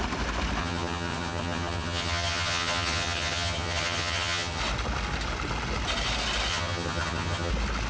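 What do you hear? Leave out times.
Concrete mixer truck's engine running steadily while wet concrete pours from its chute into a footing form.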